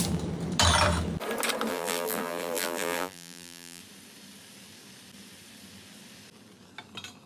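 Knife cutting strawberries on a wooden board: loud scraping and knocking with sharp clicks for about three seconds, cut off suddenly. A faint steady hiss follows, and near the end a few light clicks as a stainless steel lid is set on a pot.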